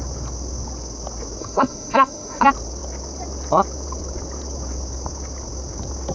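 A bird's short nasal calls, four times: three in quick succession about one and a half seconds in and one more about a second later, over a steady high hiss.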